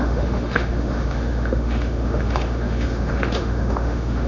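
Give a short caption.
A pot of Korean seaweed soup (miyeokguk) boiling: steady bubbling with scattered pops and clicks.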